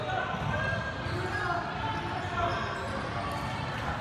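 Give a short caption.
Basketball game heard in an echoing gym: spectators chattering indistinctly, a ball bouncing on the hardwood court, and several short, high-pitched squeaks.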